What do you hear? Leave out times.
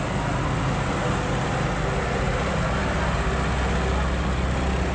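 Vehicle engines labouring up a steep climb.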